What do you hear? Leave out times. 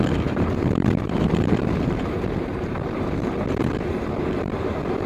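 Toyota Land Cruiser driving on a dirt road, heard from inside the cab: a steady low rumble of engine and tyres, sped up to double speed.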